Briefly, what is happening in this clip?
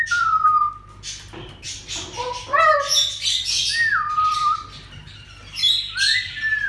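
Moluccan cockatoo calling.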